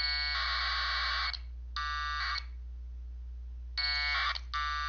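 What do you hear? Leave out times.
1200-baud AX.25 packet radio data bursts: warbling two-tone AFSK chirps sent and answered as the station connects to a LinBPQ node and the node replies with its welcome message.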